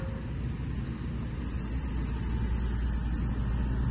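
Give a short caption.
JCB JS131LC tracked excavator's diesel engine running under hydraulic load as the boom and grab are worked, with a steady droning tone for a stretch.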